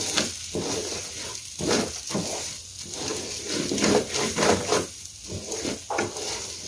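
Wooden spatula stirring soaked rice as it fries in oil in an aluminium pot, with a scraping rustle about twice a second over a light sizzle. The rice is being toasted with whole spices before the water is added.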